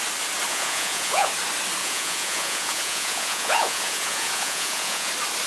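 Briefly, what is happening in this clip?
Steady rush of a waterfall pouring into a shallow pool.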